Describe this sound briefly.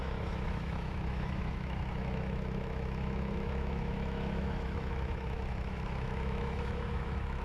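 Racing kart's engine heard onboard at race speed, running loudly and steadily, its pitch rising and falling as it accelerates and slows around the track.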